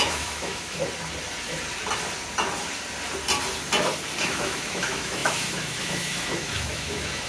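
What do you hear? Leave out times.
Food sizzling steadily in hot oil in a wok on a gas burner, while a metal spatula stirs it, scraping and clinking against the pan.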